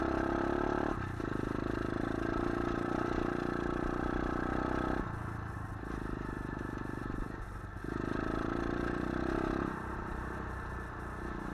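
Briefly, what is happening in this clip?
125cc pit bike's single-cylinder engine running under way.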